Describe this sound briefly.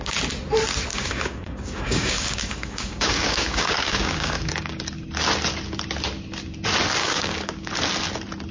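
Plastic and paper packaging crinkling and rustling as items are unwrapped and handled by hand, in irregular bursts with a few short lulls.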